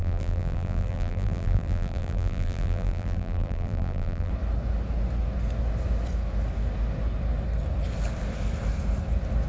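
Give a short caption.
Steady low rumble of the car ferry Blue Star Myconos manoeuvring in harbour, mixed with wind buffeting the microphone.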